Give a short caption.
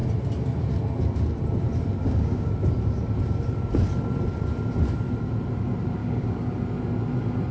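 Cummins ISL9 diesel engine of a NABI 40-ft transit bus, heard from on board with a steady drone as the bus runs.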